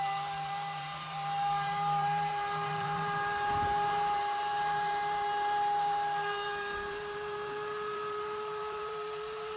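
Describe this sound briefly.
Router spindle of a homemade CNC running at high speed while its bit mills lettering into a wooden board: a continuous whine with cutting noise, its pitch wavering slightly as the cut loads the motor.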